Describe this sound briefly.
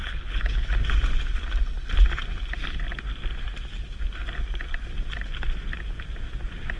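Wind buffeting the helmet camera's microphone over the rumble of a mountain bike riding down a muddy, snow-covered dirt trail, with a few short knocks.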